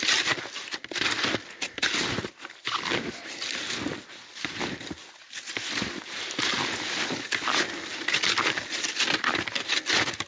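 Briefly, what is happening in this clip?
Footsteps crunching through deep snow on a steep climb: an irregular, continuous run of short crunches.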